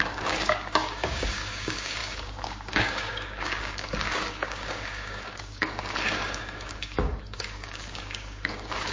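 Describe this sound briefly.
A metal spoon scooping chunks of cooked pork head meat and broth out of a plastic bowl and into a plastic sausage-filling funnel: irregular clinks and scrapes against the bowl, with wet squelching and splashing of meat and liquid.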